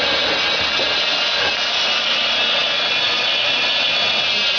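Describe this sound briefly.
Battery-powered toy steam locomotive running around a plastic track, its small electric motor and gears whirring steadily.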